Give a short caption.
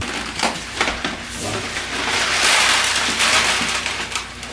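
Cat litter being poured from a plastic bag into a plastic litter box, a long rustling hiss that rises and falls with the pour, with the bag crinkling.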